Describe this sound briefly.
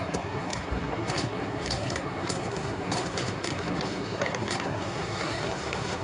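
Small metal scissors clicking and snipping: a string of sharp separate clicks.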